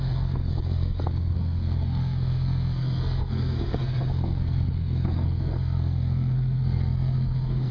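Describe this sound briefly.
Jet boat under way at speed: the engine's steady low drone with the wake churning and splashing behind the hull, and wind on the microphone.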